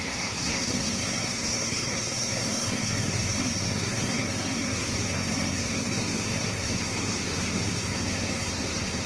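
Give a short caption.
Portable bandsaw sawmill's engine running steadily.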